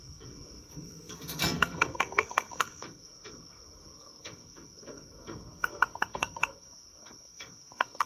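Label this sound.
clicks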